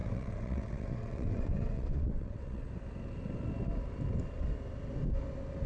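Motorcycle running at a steady cruise while riding, with wind buffeting the microphone in uneven low gusts.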